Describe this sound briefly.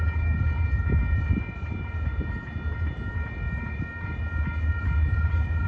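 Railroad grade-crossing warning bell ringing steadily over the low rumble of an approaching Amtrak diesel passenger train.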